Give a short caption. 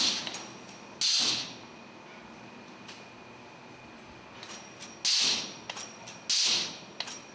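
Filter press plate shifter pulling the filter plates apart one at a time, each plate knocking against the next with a sharp clack.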